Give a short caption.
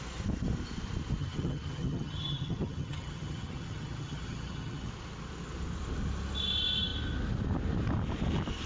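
Road traffic heard from a moving vehicle.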